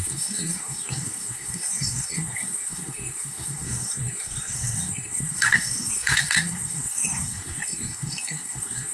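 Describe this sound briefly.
Outdoor pond-side ambience: a steady high insect drone.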